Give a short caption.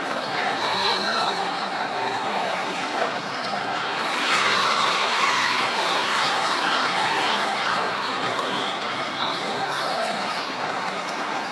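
A basketball being dribbled on a hard court, over a steady din of voices in a large echoing hall, with short high squeaks now and then.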